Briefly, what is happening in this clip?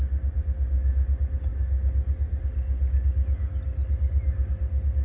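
Wind buffeting the microphone, a low fluttering rumble.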